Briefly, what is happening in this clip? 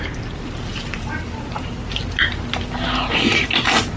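A person chewing boiled seafood close to the microphone.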